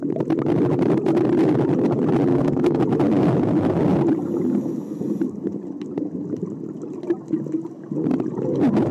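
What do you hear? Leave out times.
Scuba diver breathing through a regulator underwater.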